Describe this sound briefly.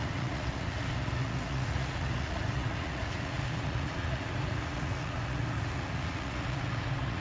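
Two Gleaner combines (M2 and L2) running steadily under load while harvesting soybeans: a continuous drone of engines and threshing machinery.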